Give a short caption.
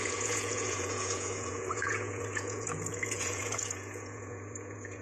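Water poured by the cupful into a clay pot of millets and vegetables.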